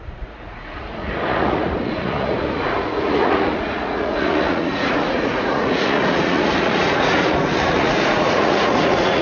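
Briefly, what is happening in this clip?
Boeing 737-400 airliner's two CFM56-3 turbofan engines at climb power as it passes overhead after take-off.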